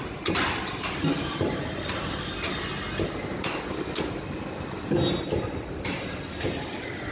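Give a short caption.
Building-site noise.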